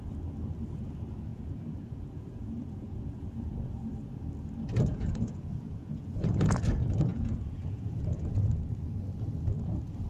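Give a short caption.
Road noise inside a moving car's cabin: a steady low rumble of tyres and engine. A few short knocks break through.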